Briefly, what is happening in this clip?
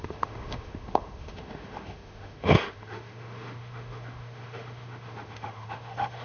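A German Shepherd panting hard after running.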